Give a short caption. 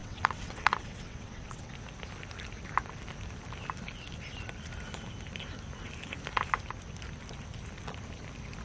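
A group of cats eating cooked rice from a metal tray: scattered sharp clicks and small chewing noises over a steady low background noise.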